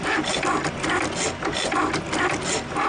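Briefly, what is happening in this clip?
Cricut cutting machine running a cut: its carriage and rollers make an abnormal rough grinding noise, continuous with rapid irregular clicks throughout, a sign that something in the machine is not right.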